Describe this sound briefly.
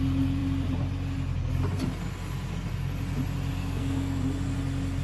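JCB 3DX backhoe loader's diesel engine running steadily under hydraulic load while the backhoe digs, heard from inside the cab.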